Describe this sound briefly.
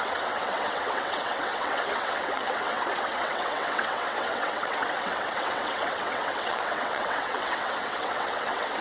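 Shallow river water flowing steadily past a gravel bar, a continuous even rushing.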